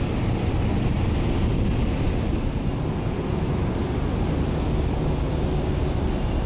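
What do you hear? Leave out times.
Outdoor city street noise: a steady rumble of car traffic, with no distinct single event.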